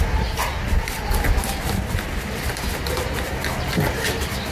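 Light scratchy brushing and small clicks as a bristle brush works protectant over rubber hoses and plastic engine parts, with a brief pitched sound about four seconds in.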